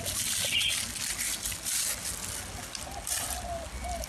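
Soft rustling and scattered short clicks of thin plastic gloves working sticky bulbs out of a halved jackfruit, over a low steady rumble.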